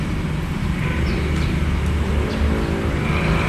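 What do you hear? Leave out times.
A steady low engine rumble, like a motor vehicle running.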